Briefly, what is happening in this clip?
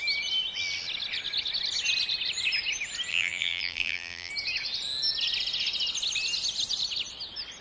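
A chorus of several songbirds singing and calling at once.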